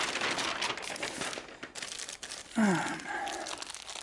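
Crinkling and rustling of paper and plastic being handled, dense for the first two seconds and again near the end. About three seconds in there is a brief low vocal murmur.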